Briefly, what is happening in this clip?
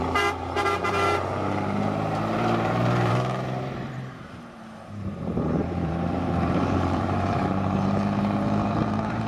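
Heavy truck passing on the highway, sounding its horn in long held blasts over its running diesel engine.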